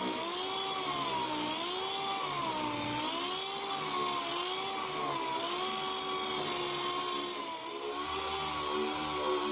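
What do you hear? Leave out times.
Pneumatic random-orbital (DA) palm sander block sanding primer surfacer on a car hood.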